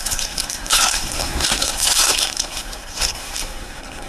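Foil wrapper of a Topps baseball card pack being torn open and crinkled by hand: a run of short crackling rips, loudest about a second in and again a little after two seconds.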